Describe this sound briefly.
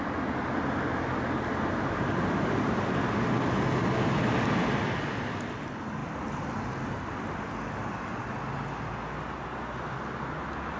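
Road traffic going by: cars passing, swelling and fading.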